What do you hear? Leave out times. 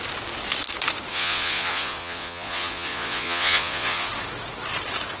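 Scattered sharp crackles and clicks, a few at a time, over a quiet outdoor background.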